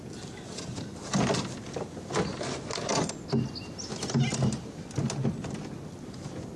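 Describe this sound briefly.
Irregular knocks, clunks and scrapes from a small wooden-oared rowboat being boarded and pushed off, with the oars knocking in their oarlocks.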